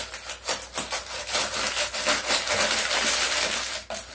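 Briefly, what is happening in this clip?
Packing material being crinkled and pulled by hand off a wooden wall clock case: a run of irregular crackles and rustles.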